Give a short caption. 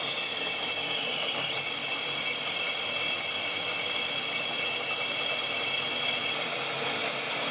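SDS drill turning a 4-inch diamond core bit into a concrete block wall with the hammer action off: a steady whining grind of motor and diamond segments cutting block, as the bit works through the wall's outer skin.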